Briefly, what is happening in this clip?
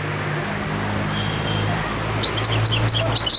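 Caged goldfinch × canary mule (mulet) singing two phrases of rapid high trills.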